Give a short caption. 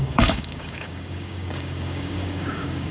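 Axe chopping firewood.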